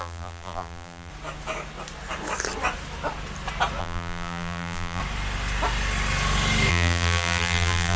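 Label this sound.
chicken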